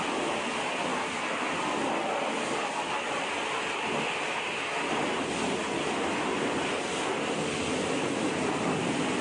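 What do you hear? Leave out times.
Pressure washer jet spraying water onto a motorcycle: a loud, steady hiss of the spray.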